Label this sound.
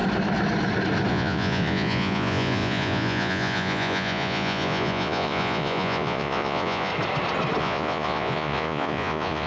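diesel train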